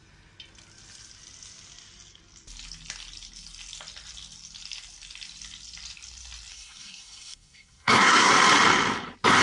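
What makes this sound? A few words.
blender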